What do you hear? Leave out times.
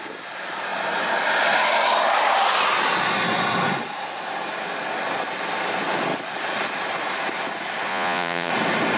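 Fendt 5220 E combine harvester running as it harvests wheat: a steady drone of engine and threshing machinery.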